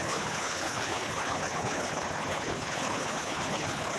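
Steady engine-room machinery noise: an even roar with a faint low hum underneath.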